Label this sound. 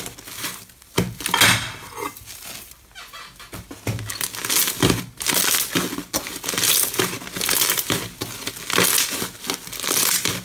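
slime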